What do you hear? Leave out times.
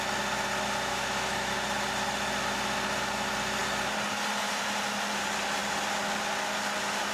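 Engine of a boat hoist running steadily while it takes a boat out of the water on lifting straps.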